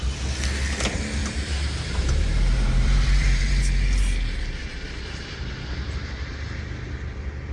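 Motor vehicle engine running, heard from inside the cab, a low steady hum that grows louder for about two seconds midway and then eases. A sharp click about half a second in.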